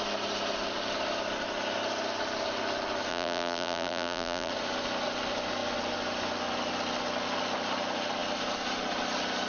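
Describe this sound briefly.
Heavy diesel engine of earthmoving machinery running steadily, with a constant low hum and no clear revving.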